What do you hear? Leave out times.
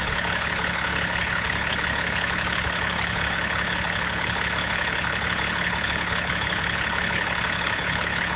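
Rebuilt Caterpillar diesel engine of a heavy truck idling steadily, heard at the open engine bay.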